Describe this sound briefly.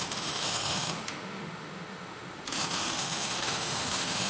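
Stick (arc) welding: the welding arc crackling steadily.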